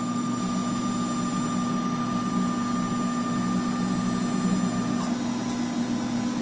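Emco PC Mill 50 bench-top CNC mill driving its table along the X axis while referencing: a steady whine over a constant low hum. The whine cuts off with a faint click about four and a half seconds in as the axis stops.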